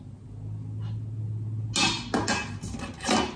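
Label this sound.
toothbrush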